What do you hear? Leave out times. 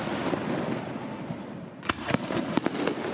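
Aerial fireworks display.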